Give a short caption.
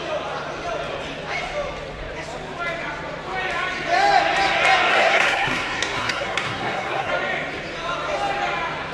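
Spectators and corner men shouting during an amateur boxing bout in a large echoing hall, with occasional sharp thuds from the ring.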